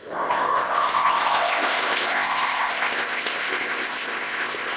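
Theatre audience applauding, breaking out suddenly about a third of a second in and holding steady, with a voice whooping over the clapping for the first few seconds.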